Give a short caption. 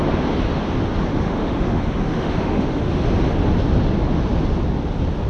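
Sea surf breaking on the beach, with wind buffeting the microphone. The noise swells and eases a few times as the waves come in.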